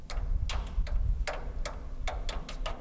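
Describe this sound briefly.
Tap shoes striking the top of a water truck's metal tank in fast, irregular runs of sharp taps, some ringing briefly, with short pauses between runs. A steady low rumble runs underneath.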